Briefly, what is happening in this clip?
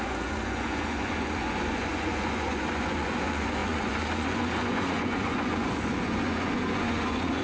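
Heavy earthmoving machine's diesel engine running steadily, a loud continuous low drone that holds without a break.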